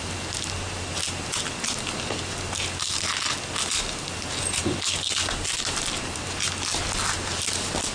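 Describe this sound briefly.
Rustling and scratching on a fleece blanket as a toy mouse on a string is dragged across it and a cat paws and bats at it: short, irregular scrapes and crackles.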